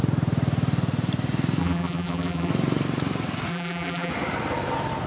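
A small engine running with a fast, even pulse, fading away after about three and a half seconds.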